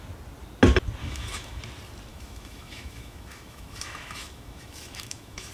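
A utensil knocking once sharply against a mixing bowl about half a second in, then light scraping and small clicks as the cheesecake filling is worked in the bowl.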